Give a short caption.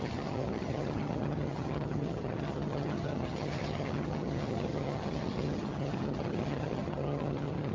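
EMU local train running, heard from on board: steady noise of the wheels on the rails, with wind on the microphone.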